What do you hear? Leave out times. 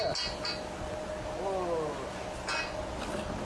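Sharp metallic clinks from a wire fish stringer being handled.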